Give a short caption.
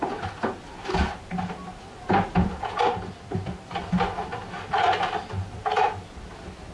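Handling noise from an inverter welder and its cables being moved on a bench.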